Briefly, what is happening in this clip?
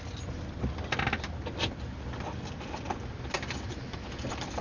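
A bunch of keys jangling and clicking against a door handle and lock in many small metallic rattles as a front door is unlocked.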